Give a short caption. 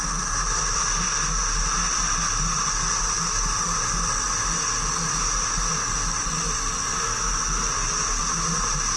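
Snowmobile engine running under way.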